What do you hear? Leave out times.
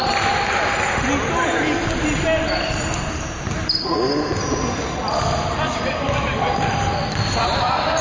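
Indoor basketball game in a large, echoing gym: a ball bouncing on the hardwood floor, with footsteps and players' indistinct voices.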